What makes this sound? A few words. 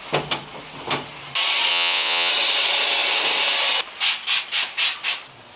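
spray bottle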